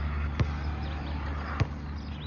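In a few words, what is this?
basketball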